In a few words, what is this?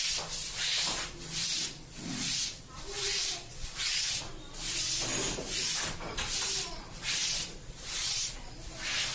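blackboard erasing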